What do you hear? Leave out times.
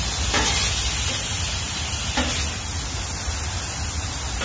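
Sliced steak, peppers and onions sizzling on a hot flat-top griddle.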